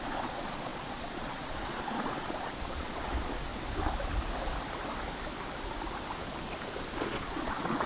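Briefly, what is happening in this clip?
Small waves lapping and splashing steadily on a gravel lakeshore, in small irregular splashes.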